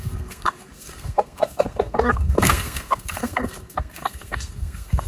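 Chickens clucking softly in short, separate calls, mixed with scattered light clicks and knocks.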